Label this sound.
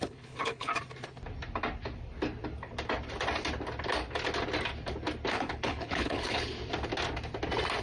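plastic toy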